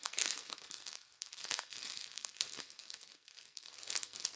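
Plastic packaging crinkling as it is handled, in quick irregular bursts: the wrapping and small bags of a diamond-painting kit.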